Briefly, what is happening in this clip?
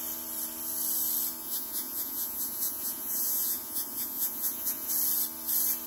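Airbrush makeup compressor running with a steady hum.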